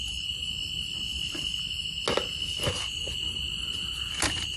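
A few sharp metal clicks and knocks as a folding aluminium camp table is handled and unfolded, the loudest about two seconds in and another near the end. A steady high insect trill runs underneath.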